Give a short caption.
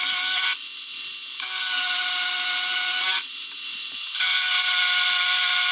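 Milling machine spindle whining as an end mill takes light cuts to mill a slot in a 4140 steel bar.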